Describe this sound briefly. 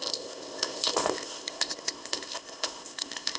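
Small plastic clicks and taps as the rear cover of an electric iron is fitted back on.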